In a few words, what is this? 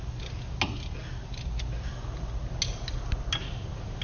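wrench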